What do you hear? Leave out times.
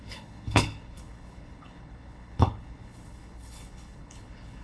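A few sharp plastic clicks and snaps from a clear plastic trading-card holder being pried open by hand.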